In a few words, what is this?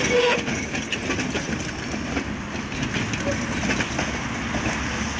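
tram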